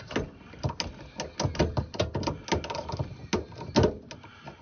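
Irregular clicks and small knocks of hands working stripped wires into the orange lever connectors of an inverter charger's AC terminal block, fingers handling the plastic levers and the wires against the sheet-metal housing.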